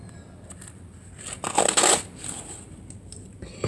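A brief rustling burst of packaging being handled, about two seconds in, with a few faint ticks after it.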